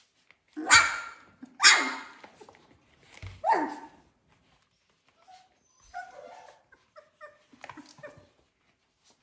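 Three-week-old Australian Labradoodle puppies barking: three loud, short barks in the first half, then softer, shorter whimpers and yips.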